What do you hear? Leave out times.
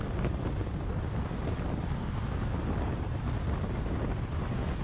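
Steady wind buffeting on the microphone of a camera on a moving car, over the low rumble of the car driving along the road.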